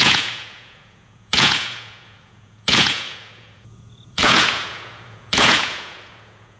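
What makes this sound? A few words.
rifle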